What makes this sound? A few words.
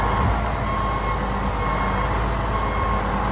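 dump truck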